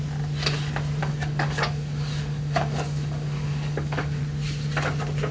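Hardcover picture book being handled and its pages turned: scattered light paper rustles and taps over a steady low hum.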